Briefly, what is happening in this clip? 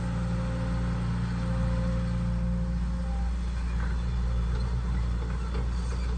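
Caterpillar hydraulic excavator's diesel engine running steadily as it digs soil and loads a dump truck, with a few short knocks from the bucket working.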